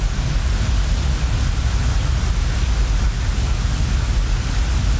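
Brown floodwater torrent rushing, a loud steady noise with a heavy low rumble.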